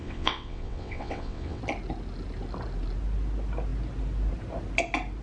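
Close-miked drinking from a mug: quiet sips and swallows with a few sharp wet mouth clicks, two of them close together near the end.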